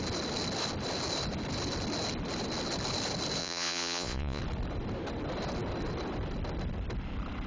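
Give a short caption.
Car driving at about 100 mph: a steady rush of wind and road noise, with wind buffeting the microphone.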